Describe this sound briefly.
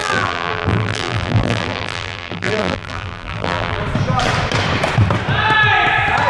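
Ball hockey play on a hardwood gym floor: a run of sharp knocks from sticks clacking together and striking the ball, echoing in the hall. Players' voices call out several times, louder at moments through the play.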